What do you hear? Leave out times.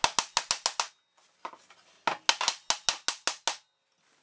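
Hammer striking the wooden cross braces of a canvas strainer frame.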